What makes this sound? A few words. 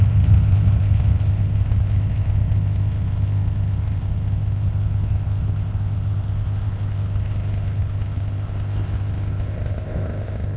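motorcycle engine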